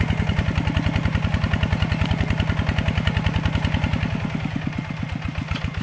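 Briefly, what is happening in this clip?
Small tractor's single-cylinder diesel engine running steadily under work with a rapid, even chugging beat as it plows.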